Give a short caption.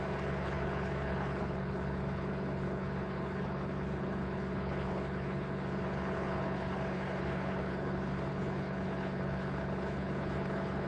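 Quicksilver ultralight aircraft's engine and propeller droning steadily in flight, an even multi-toned drone with a hiss of rushing air over it.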